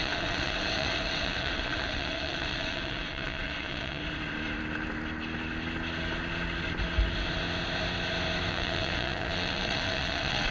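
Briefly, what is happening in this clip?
A vehicle engine running steadily while under way.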